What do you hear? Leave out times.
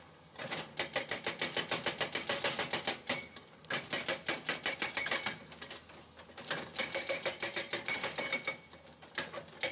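GBN 210TL hydraulic rock breaker on an excavator hammering its chisel into a boulder.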